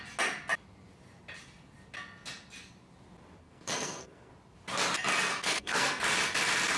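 Metal clinks and knocks from exhaust parts and tools, then a longer run of scraping and rattling from about four and a half seconds in as a motorcycle's stainless exhaust pipe is worked loose and pulled off.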